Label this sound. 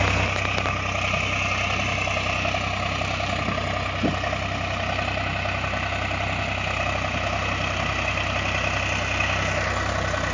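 tractor engine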